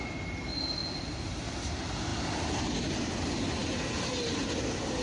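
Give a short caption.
Freight train rolling slowly past with a steady low rumble and a few short, high wheel squeals.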